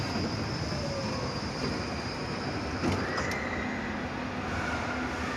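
Small indoor roller coaster running along its steel track: a steady rumble of wheels on rail, with a thin high whine coming in about halfway through.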